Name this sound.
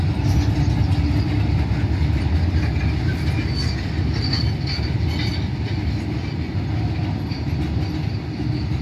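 freight train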